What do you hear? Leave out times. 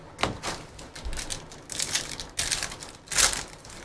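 Handling of a cardboard trading-card box and its wrapped card packs: irregular taps, rustles and crinkles.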